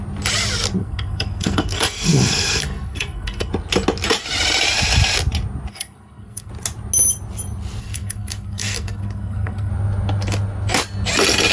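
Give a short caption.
Metal hand tools clinking and scraping on a 43cc two-stroke brush cutter engine as the muffler bolts are unscrewed and the muffler is lifted off: many sharp clicks, a few high ringing metallic pings, and several longer rasping scrapes.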